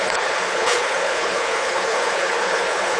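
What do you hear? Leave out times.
Steady rushing hum of a running fan, with a few faint clicks.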